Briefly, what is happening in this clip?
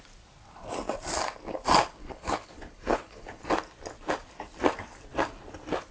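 Close-miked eating: crisp, crunching bites and chewing of a breaded, deep-fried cheese pork cutlet.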